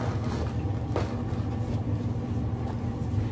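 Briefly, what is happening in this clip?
Spatula scraping and packing fresh snow into a plastic measuring cup and leveling it off.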